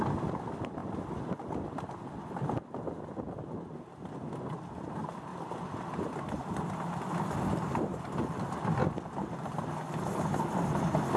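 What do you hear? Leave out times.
7¼-inch gauge miniature steam train running along the track, heard from its open passenger carriages: a steady rumble of the wheels with repeated clicking over the rail joints.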